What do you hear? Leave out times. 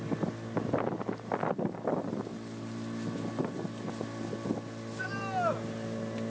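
A motorboat's engine runs at a steady drone while the boat is under way, with wind rushing on the microphone.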